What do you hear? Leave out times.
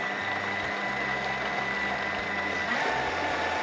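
Countertop food processor's motor running at high speed with a steady whine, its blade churning roasted red peppers and walnuts into a thick paste.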